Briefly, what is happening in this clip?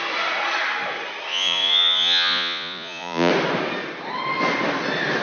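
Wrestling crowd in a large echoing hall shouting and calling out, with scattered thuds among the voices.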